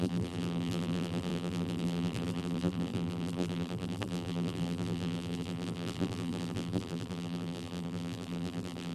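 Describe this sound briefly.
Steady road noise inside a moving car on a wet road.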